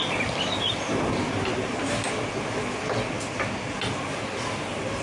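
A few faint, irregular metallic clicks and taps as a motorcycle starter motor is handled and fitted back into its mounting on the engine case.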